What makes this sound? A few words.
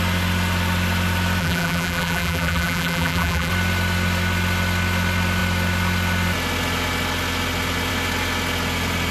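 truck engine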